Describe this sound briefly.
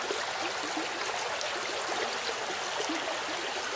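Steady running water like a babbling stream, an even rushing with small gurgles, constant throughout.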